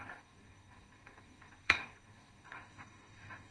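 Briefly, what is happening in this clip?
Metal spoon stirring flour and water into a paste in a glass bowl: soft scraping with scattered clinks of the spoon against the glass.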